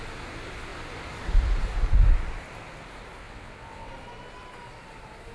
Buddhist Tzu Chi General Hospital, Taiwan - in the hospital
In the hospital lobby
Binaural recordings
Zoom H4n+ Soundman OKM II + Rode NT4
Hualian City, Hualien County, Taiwan, 24 February 2014